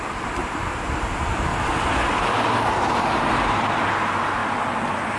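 A motor vehicle passing by: its noise builds, peaks about three seconds in with a low engine hum under it, then fades away.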